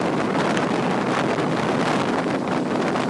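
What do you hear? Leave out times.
Loud, steady wind buffeting the microphone, with the even drone of a coaching launch's outboard motor and water rushing past the hull underneath.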